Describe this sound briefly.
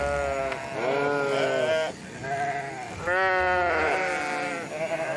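A penned flock of sheep bleating.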